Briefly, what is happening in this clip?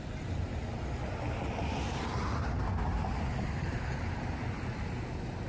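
Road traffic noise: a steady low rumble.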